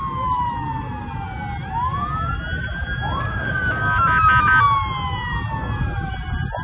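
Several emergency-vehicle sirens wailing at once, rising and falling in pitch and overlapping, with a short fast warbling passage about halfway through, over a low, steady background rumble.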